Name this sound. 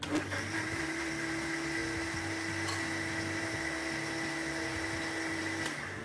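mixer grinder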